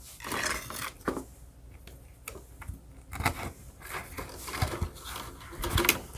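Thin hookup wires being fed down through holes in cork roadbed by hand: irregular faint rustling, scraping and small clicks as the fingers work the wires through.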